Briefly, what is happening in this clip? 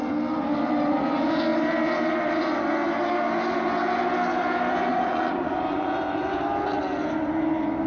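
A pack of dwarf race cars running their motorcycle engines hard around a dirt oval. Several engines overlap, their pitches rising and falling as the cars lift for the turns and accelerate down the straights.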